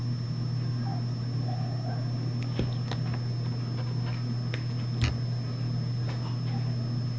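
Steady low electrical hum with a faint high whine above it, broken by a few light clicks and taps as trading cards are handled on a tabletop.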